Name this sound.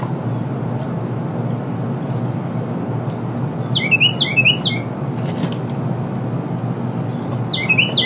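songbird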